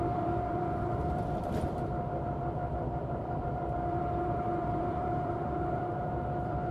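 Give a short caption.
MAN NG 312 articulated city bus running at a steady speed: an even engine and drivetrain drone.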